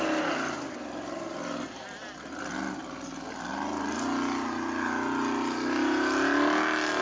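Formula Offroad buggy's engine revving hard as it climbs a steep sand slope. It drops back in loudness about half a second in, then rises again and holds high revs through the second half.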